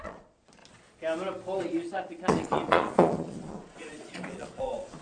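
Yellow non-metallic electrical cable being pulled through a drilled hole in a wooden wall plate, with a few sharp knocks and rubbing noises in the middle, the loudest about two and a half seconds in. An indistinct voice is heard faintly around them.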